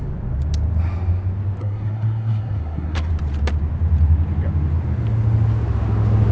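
A loud, low, steady mechanical rumble, with three sharp clicks about a half, three, and three and a half seconds in.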